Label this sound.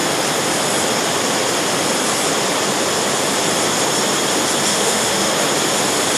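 river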